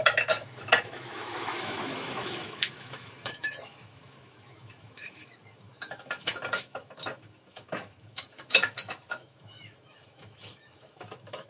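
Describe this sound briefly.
Steel gears and main shaft of a Tata 407 GB-20 gearbox clinking and clanking against each other and the cast gearbox casing as the shaft assembly is handled and set into the casing by hand. Sharp metallic knocks come at irregular intervals.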